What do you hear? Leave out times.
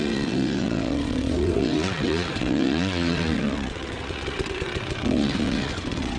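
KTM 300 XC two-stroke single-cylinder enduro motorcycle engine, ridden hard and revving up and down again and again as the rider works the throttle.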